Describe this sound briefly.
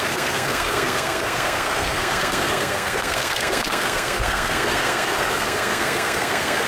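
Steady rushing and gurgling of a flowing stream.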